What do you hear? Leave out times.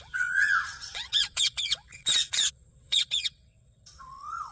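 Indian ringneck parakeets calling.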